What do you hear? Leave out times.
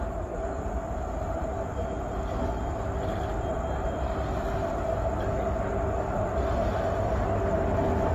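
A train running on the rails.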